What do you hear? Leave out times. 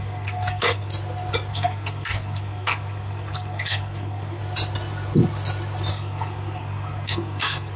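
Irregular small clicks and taps of a screwdriver and plastic and metal parts inside an opened Lenovo ThinkPad E14 Gen 4 laptop as it is taken apart to disconnect the battery and free the motherboard.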